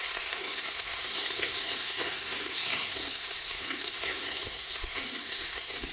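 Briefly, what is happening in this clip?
Sliced onions and small dried fish sizzling in hot oil in a karahi, with a metal spatula scraping and clicking against the pan as they are stirred.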